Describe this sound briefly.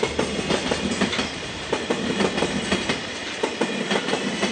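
Long freight train of container wagons running past.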